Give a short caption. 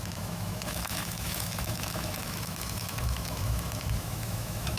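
A bánh xèo (rice-flour crepe) with its filling frying in oil in a hot pan.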